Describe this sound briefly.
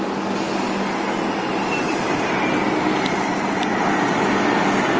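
Airbus A300F4-622R freighter's Pratt & Whitney PW4158 turbofans running loud and steady through the landing touchdown and rollout, with a whine that slowly falls in pitch as the jet slows on the runway.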